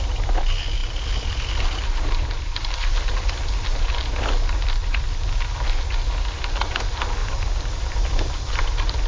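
Wind rumbling on the microphone of a moving bicycle, with the tyres crackling and ticking over a rough trail surface.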